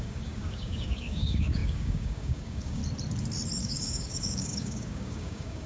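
Meadow ambience: a high insect trill lasts about two seconds in the middle, after a few faint higher chirps, over a low steady rumble.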